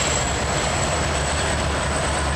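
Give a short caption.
Norfolk Southern freight train rolling past with a steady low rumble.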